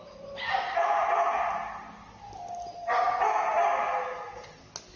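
A dog gives two long, drawn-out howls, about a second and a half each, both sliding down in pitch.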